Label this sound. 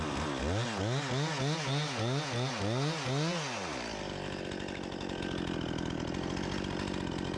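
chainsaw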